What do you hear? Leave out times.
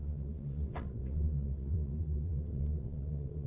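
A low, steady droning rumble of several held low tones.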